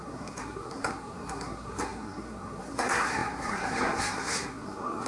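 Eggs being lifted from a metal bucket and set into pulp egg trays: scattered light clicks of shells against the trays and bucket, with a louder rustling clatter of handling about three seconds in.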